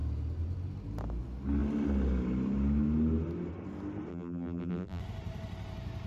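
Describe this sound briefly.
Ferrari Portofino's twin-turbo V8 running with a deep, steady rumble as the car creeps off in traffic.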